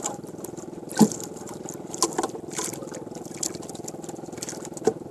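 A steady engine hum over water lapping against a small wooden outrigger canoe, with a few knocks on the hull as a handline is hauled in by hand; the loudest knock comes about a second in.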